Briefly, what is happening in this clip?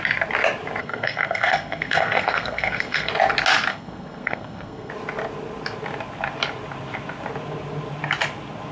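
A thin metal tool prying at the snap clips of a hard plastic toy bulldozer body: quick clusters of small clicks and scrapes of metal on plastic.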